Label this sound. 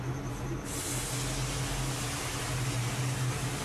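sizzling syrup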